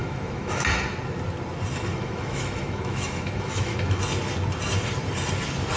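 Hand-crank spiral vegetable slicer cutting a carrot: one sharp click about half a second in, then an even run of light rasping ticks, two or three a second, as the crank turns the carrot against the blade.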